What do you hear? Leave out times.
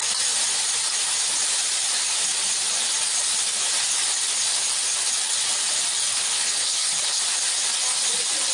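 Chicken pieces sizzling in a wok, a steady high hiss.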